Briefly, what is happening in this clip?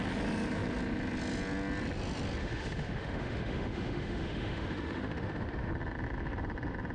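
Dirt bike engine running as it is ridden, its pitch rising and falling repeatedly as the rider revs and eases off, with other bikes and ATVs nearby.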